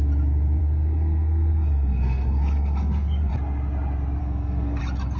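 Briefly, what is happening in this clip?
Komatsu bulldozer's diesel engine working under load.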